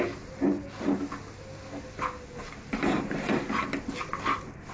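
Plastic spatula scraping and tapping against a non-stick pan in short, irregular strokes while crumbled khoa and nut powder are stirred.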